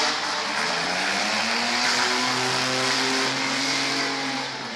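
A mid-size demolition derby car's engine revving up over a couple of seconds, held high, then dropping back near the end. The car stays put, its transmission called finished.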